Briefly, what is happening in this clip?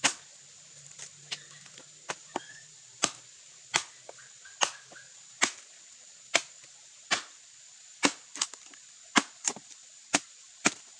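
Axe chopping into a freshly cut log.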